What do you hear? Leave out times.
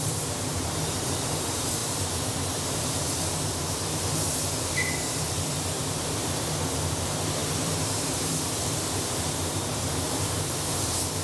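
SATA gravity-feed paint spray gun hissing steadily with compressed air as paint is laid on a car body, over the low hum of the paint booth's ventilation fans.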